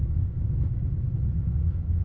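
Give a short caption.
Steady low rumble inside a Boeing 787 flight deck as the airliner rolls along the runway: engine and airframe noise, with a faint steady whine above it.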